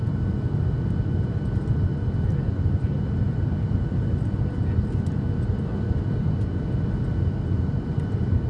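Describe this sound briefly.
Steady low rumble of jet engines and rushing air inside an airliner's cabin on final approach, with two faint steady whining tones above it.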